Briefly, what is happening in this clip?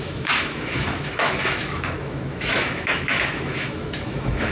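Cleaning sounds on a wooden desk: several knocks and clunks as a spray bottle and other items are handled and set down.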